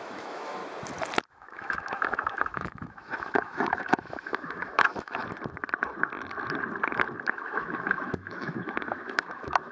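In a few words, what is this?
underwater ambience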